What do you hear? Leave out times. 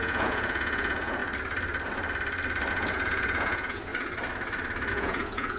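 Leaking chrome wall tap buzzing with a steady, rapidly pulsing hum as water runs through it, the noise that comes with a damaged washer or pipe.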